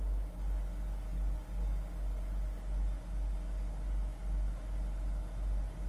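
Cassette playback noise in the silent gap between two songs: a steady low hum that swells slightly about once a second, with faint tape hiss above it.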